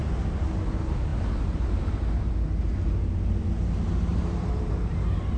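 Steady low rumble of a passenger ferry's engine underway, with wind on the microphone.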